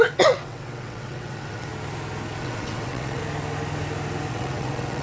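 A steady low mechanical hum, with two brief loud bumps right at the start.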